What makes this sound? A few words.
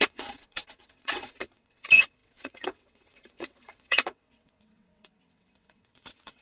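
handling noise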